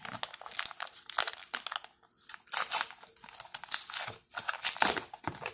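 A SportKings trading-card pack wrapper being torn open and crumpled in the hands: irregular crinkling and crackling, with louder bursts about halfway through and again near the end.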